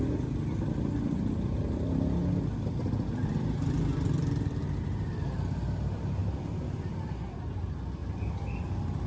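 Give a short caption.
Low steady engine and traffic rumble of slow-moving motorcycles and tricycles on a wet street.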